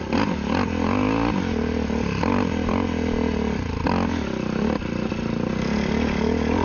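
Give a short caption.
Racing ATV engine running hard, its revs rising and falling over and over with the throttle.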